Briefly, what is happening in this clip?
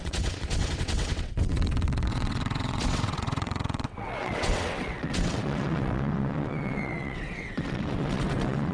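Film battle-scene soundtrack of automatic rifle fire.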